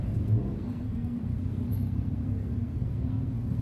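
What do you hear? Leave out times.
Road traffic: a steady low rumble of car engines.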